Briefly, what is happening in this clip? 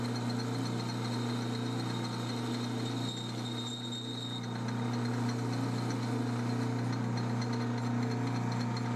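Atlas 12-inch lathe running with a carbide boring bar cutting inside a steel bore, squaring off its cone-shaped bottom: a steady motor and drive hum with a thin high whine.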